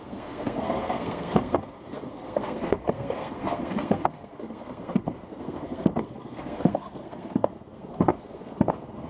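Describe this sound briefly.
Plastic alpine slide sled running down a concrete track: a steady rumbling scrape broken by frequent, irregular knocks and rattles as it jolts along.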